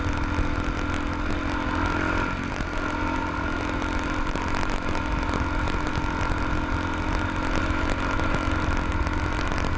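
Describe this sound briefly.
Dual-sport motorcycle engine running steadily while riding a gravel road, with wind and road noise on the bike-mounted microphone.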